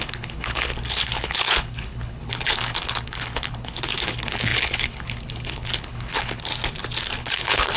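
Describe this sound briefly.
Foil trading-card pack wrappers crinkling and tearing as packs are opened, in irregular bursts, over a faint steady low hum.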